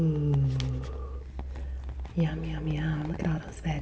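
A woman's voice making two drawn-out "mmm" hums: the first slides down in pitch, the second is held level.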